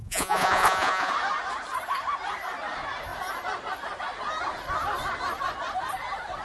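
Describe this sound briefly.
A crowd laughing and chuckling, many voices at once like a comedy laugh track.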